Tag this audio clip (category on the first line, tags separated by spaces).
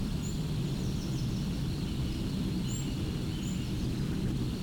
Soundscapes > Nature
phenological-recording data-to-sound nature natural-soundscape artistic-intervention soundscape Dendrophone field-recording modified-soundscape alice-holt-forest weather-data raspberry-pi sound-installation